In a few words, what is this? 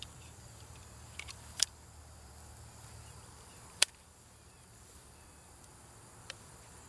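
pistol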